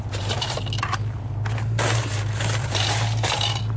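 Rustling, crinkling and scraping noises in several irregular bursts, over a steady low hum.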